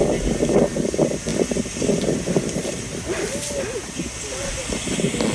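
A safari video's soundtrack playing faintly through a laptop speaker: muffled voices over a low, steady background noise.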